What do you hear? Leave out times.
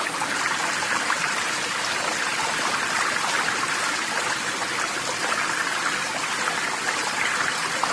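Stream water flowing steadily in an even, unbroken rush.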